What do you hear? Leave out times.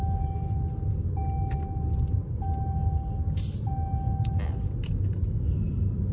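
Car cabin noise while driving: a steady low road-and-engine rumble.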